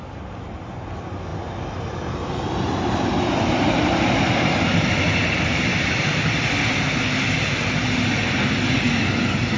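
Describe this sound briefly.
Double-deck regional passenger train passing by.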